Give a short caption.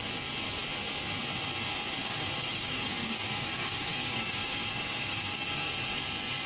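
DMU five-axis CNC machining centre milling a metal block with a small end mill: a steady high spindle whine over the continuous hiss of cutting.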